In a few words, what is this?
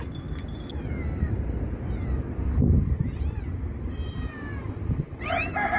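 cat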